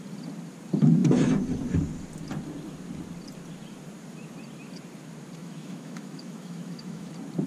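A short muffled rustle and knock about a second in as a just-caught crappie is handled and brought down to be unhooked. After that comes a quiet riverside background with a faint steady high hiss and a few faint chirps.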